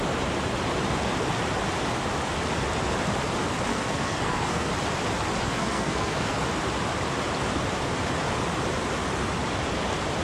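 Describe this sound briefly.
Fast mountain creek running in whitewater over boulders, a steady rush of water.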